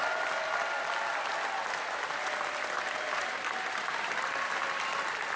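Large theatre audience applauding: dense, steady clapping, with a few voices calling out near the start.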